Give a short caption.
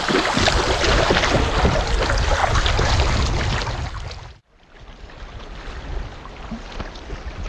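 Kayak paddling on open water: water splashing and lapping against the hull.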